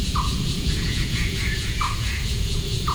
北岸道路, Touwu Township, Miaoli County - Next to the reservoir
Next to the reservoir, Traffic sound, The sound of birds, The sound of the plane, Binaural recordings, Sony PCM D100+ Soundman OKM II